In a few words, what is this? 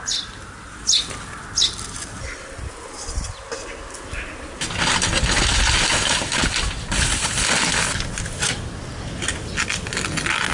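aluminium foil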